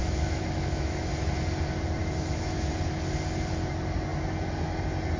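Steady low mechanical hum and rumble with a few constant tones, unchanging throughout.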